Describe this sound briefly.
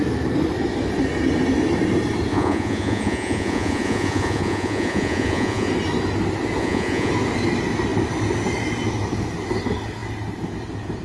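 An SBB InterRegio train of Einheitswagen coaches, hauled by an Re 460 electric locomotive, rolls past the platform as it departs. A continuous rumble of wheels on track carries steady high whining tones.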